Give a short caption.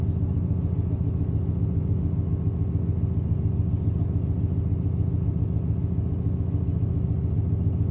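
Fishing boat's engine running steadily: a low, even drone with a fast regular pulse.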